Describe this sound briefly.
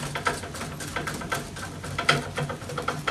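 Hand screwdriver turning a screw into the back of a computer monitor to fix a monitor mount plate.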